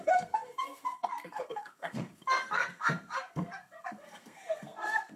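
People laughing and shrieking in bursts of high-pitched, wordless voices.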